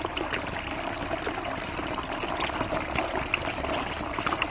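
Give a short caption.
Kelkay Harlow two-tier garden fountain running: thin streams of water fall from the rims of its bowls into the basins below, giving a steady trickling and splashing.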